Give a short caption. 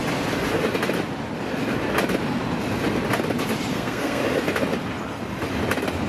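Railroad cars rolling past, their wheels clattering steadily over the rail joints.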